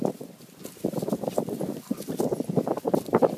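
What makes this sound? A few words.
dog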